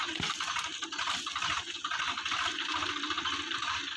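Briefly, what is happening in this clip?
Swaraj tractor's diesel engine working, with a steady rattle of repeated clicks.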